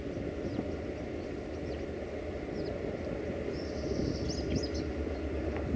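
Distant CFR Class 65 'Jimmy' diesel locomotive approaching slowly at the head of a passenger train, its engine a steady low rumble. Birds chirp throughout, with a short buzzy trill about three and a half to four and a half seconds in.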